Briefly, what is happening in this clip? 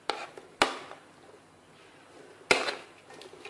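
A metal spoon scraping and tapping on a plate and the rim of a metal pot as chopped green chillies are pushed off into the pot: a dozen or so irregular clinks and short scrapes with quiet gaps between them.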